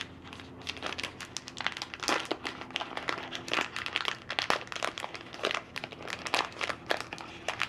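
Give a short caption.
Plastic snack wrapper crinkling as hands pull an individually wrapped mochi's packet open at the seal and peel it back.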